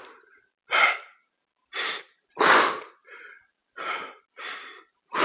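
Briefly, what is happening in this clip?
A man breathing hard under exertion.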